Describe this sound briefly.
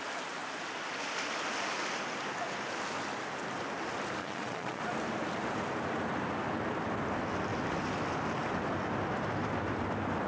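Outdoor wind and water noise.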